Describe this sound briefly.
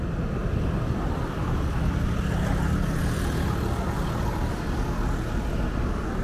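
Road traffic noise.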